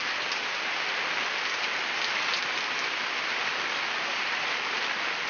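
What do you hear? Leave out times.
A steady, even hiss of water with a few faint scattered ticks.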